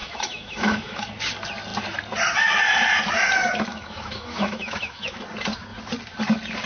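A rooster crows once, about two seconds in, for about a second and a half. Under it, a pig eats from a bucket with a steady run of short, low chewing and smacking sounds.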